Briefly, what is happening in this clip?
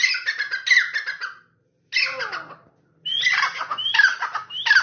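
Grey francolin calling.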